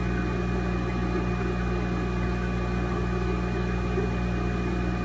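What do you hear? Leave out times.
Steady hum of aquarium equipment, made of several constant tones, with a faint bubbling from the air-stone bubble curtains.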